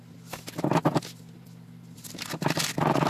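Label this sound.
spoon scraping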